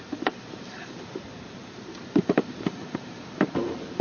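Cigar boxes knocking and clattering against each other as they are handled and sorted, in short sharp knocks: one early, a quick cluster about two and a half seconds in, and several more near the end.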